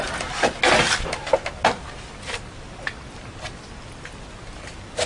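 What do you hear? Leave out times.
Wading sounds in shallow muddy water.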